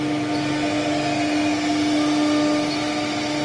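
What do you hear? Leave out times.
CNC router spindle running steadily with a constant whine as its bit carves a relief pattern into a mahogany panel, the level rising and falling a little as the cutter moves through the wood.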